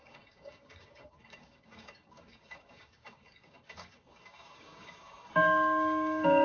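Howard Miller Jennison triple-chime wall clock ticking while its minute hand is turned forward by hand, then starting its quarter-hour chime about five and a half seconds in: three ringing notes on the chime rods, struck a little under a second apart, each left sounding on.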